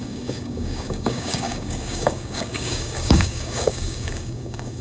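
Sneakers being taken out and put on over a tiled entryway floor: scattered soft knocks and shuffling, with one sharp knock a little past three seconds in.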